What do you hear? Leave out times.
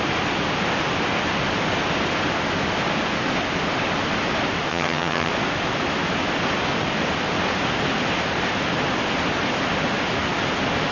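Steady rushing roar of Nevada Fall.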